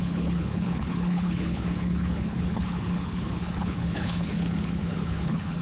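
A motor vehicle engine running steadily, heard as a constant low hum.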